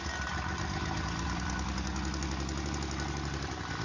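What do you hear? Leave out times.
2006 Honda Pilot's 3.5-litre J35 V6 running under load as the SUV is driven, its revs rising and falling in several long swells with brief drops in between.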